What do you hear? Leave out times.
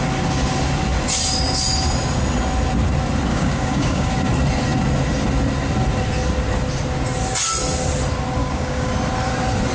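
Metra bi-level diesel commuter train rumbling along the platform and braking to a stop.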